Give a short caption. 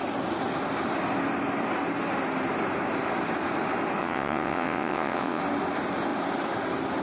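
Tractor-driven straw blower running steadily, its fan moving chopped straw through a wide corrugated pipe: a loud, continuous drone with a constant hum.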